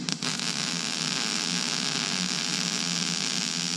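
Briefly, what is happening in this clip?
A steady hum and a few sharp knocks.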